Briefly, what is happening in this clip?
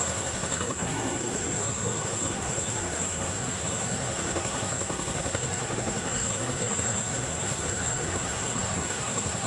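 CH-47 Chinook tandem-rotor helicopters hovering low for a sling-load lift: steady, loud rotor noise with thudding blades and a steady high turbine whine.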